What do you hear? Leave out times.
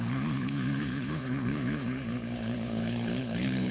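Honda CRF450R single-cylinder four-stroke dirt bike engine under hard throttle on a steep hill climb.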